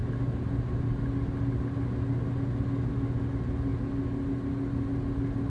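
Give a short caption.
Steady machine hum holding a few fixed tones.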